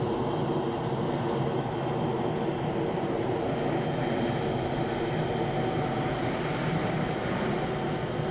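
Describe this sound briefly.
Steady drone of jet aircraft engines.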